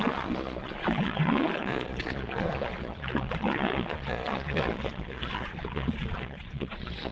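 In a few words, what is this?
kayak hull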